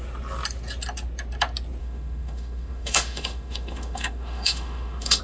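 Scattered small, sharp metal clicks and ticks of needles being changed on a multi-needle embroidery machine: a small Allen wrench turning the needle clamp screws, and loose needles clicking together in a cupped hand. The loudest clicks come about halfway through and twice near the end.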